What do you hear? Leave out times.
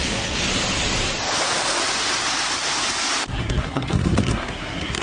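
Loud storm wind and rain from hurricane footage, in a run of short clips whose sound changes at each cut, with people's voices at times.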